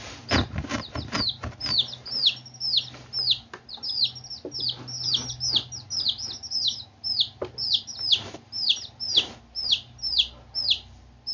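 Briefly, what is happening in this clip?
Baby chicks peeping: many short, high, downward-falling peeps in quick runs.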